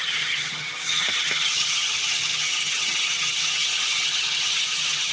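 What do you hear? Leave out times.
Potato and taro (kochu) pieces frying in hot oil in a kadai.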